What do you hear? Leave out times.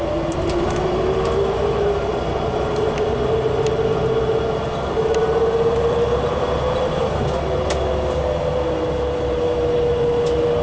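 Inside a 2016 Gillig BRT bus powered by a Cummins Westport natural-gas engine through an Allison B400R transmission, underway on the highway: a steady low drone under a whine that rises and falls as the speed changes.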